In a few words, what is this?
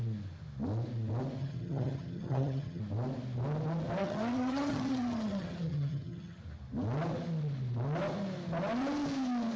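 car engine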